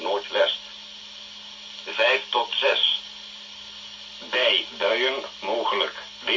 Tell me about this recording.
listening to the wheather forecast of the netherlands coastguard at 19 p.m. the city, the country & me: june 28, 2011